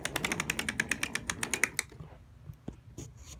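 Toy Thomas engine moving along plastic toy track, giving a rapid, even clicking of about seven clicks a second that stops about one and a half seconds in, leaving a few faint clicks.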